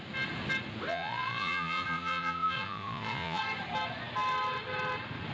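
A siren gives one long wail, rising steeply about half a second in, holding, then sliding slowly down, over the engine and tyre noise of passing vehicles.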